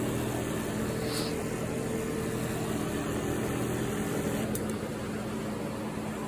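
Shurflo 12-volt diaphragm sprayer pump running steadily with an even electric hum.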